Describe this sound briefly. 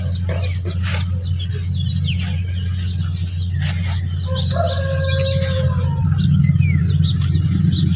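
Dry lumps of red dirt crumbling and crunching in the hands, with short cracks and grit falling, over birds chirping in quick repeated trains.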